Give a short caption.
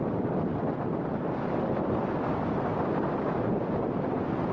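Strong storm wind blowing across the microphone in a steady rush, mixed with heavy surf breaking on the beach.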